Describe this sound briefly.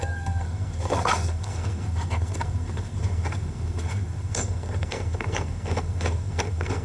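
Hands unpacking a camera: scattered clicks, taps and rustles of cardboard packaging and a plastic accessory bag, over a steady low hum.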